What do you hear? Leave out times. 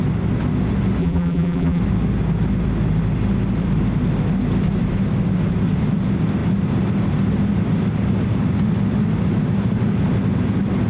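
Inside the cabin of a Boeing 767-300 taxiing on the ground: a steady low hum from the jet engines at idle.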